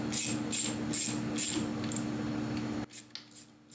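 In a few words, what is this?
screwdriver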